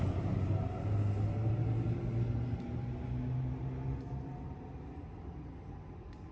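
Sydney Trains Tangara double-deck electric train pulling away from the platform, its traction motors giving a faint whine that climbs slightly in pitch as it accelerates. The running noise fades steadily as the train recedes.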